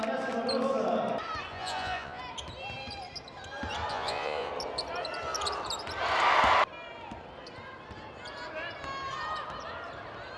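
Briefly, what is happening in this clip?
A basketball dribbled on a hardwood court in a large arena, short bounces under voices.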